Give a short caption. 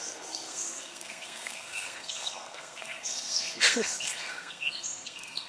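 Birds chirping in the background over open-air ambience, with a faint steady hum.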